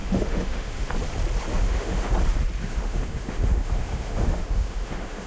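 Mountain bike riding through a shallow, stony creek: tyres splashing through water over gravel, with wind rumbling on the camera microphone and irregular knocks as the bike jolts over the stones.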